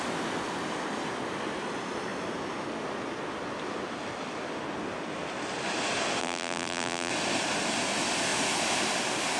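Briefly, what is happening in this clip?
Storm surf breaking and washing, a steady rushing noise of whitewater.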